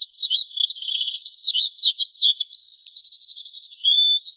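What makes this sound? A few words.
insect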